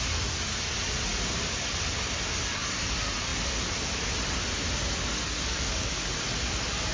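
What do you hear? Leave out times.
Loud, steady rush of water from an indoor rainforest exhibit's waterfall running hard during its simulated rainstorm, with a deep rumble underneath.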